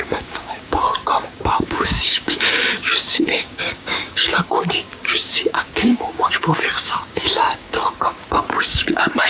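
A young man whispering and laughing under his breath close to the microphone, in short breathy bursts.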